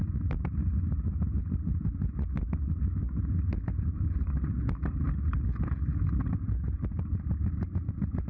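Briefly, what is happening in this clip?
A Razor scooter's small hard wheels rolling fast over a concrete sidewalk at about 10 mph: a steady loud rumble with frequent sharp clicks and knocks.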